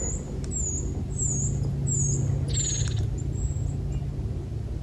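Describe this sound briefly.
A small bird calling.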